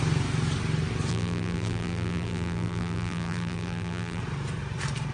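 A motor engine running steadily as a low hum that slowly fades, with a few faint clicks over it.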